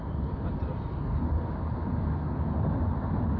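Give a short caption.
Steady low rumble of tyre and engine noise heard from inside a moving car's cabin at motorway speed, as the car drives into a road tunnel.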